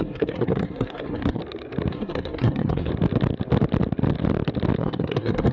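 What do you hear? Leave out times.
Wind rushing over an on-board camera's microphone as a cyclocross bike is ridden fast over bumpy grass, with a steady din of irregular rattles and knocks from the rough ground.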